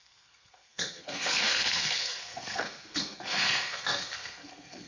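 A little water poured into a hot wok of stir-fried bamboo shoots about half a second in, setting off a loud hissing sizzle that swells and fades in waves as a spatula stirs, with a few sharp knocks of the spatula against the wok.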